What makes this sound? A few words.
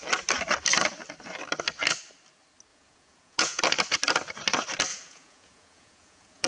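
rustling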